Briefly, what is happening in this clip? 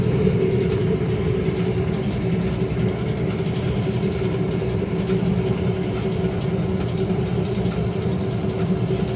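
1957 Blackstone 350 automatic washer spinning its stainless basket in the spin cycle.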